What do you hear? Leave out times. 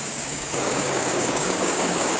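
Waterfall in heavy monsoon flow: a steady rush of falling water.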